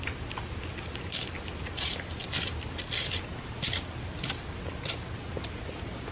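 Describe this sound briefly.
A cat chewing and biting at a soft cupcake.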